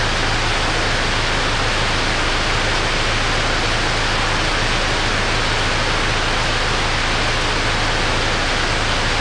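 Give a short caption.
Heavy tropical downpour: rain falling hard in a dense, steady hiss.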